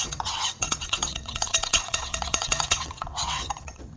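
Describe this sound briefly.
Metal spoon stirring Turkish coffee grounds and water in a small stainless-steel cezve: quick, continuous clinking and scraping against the inside of the pot.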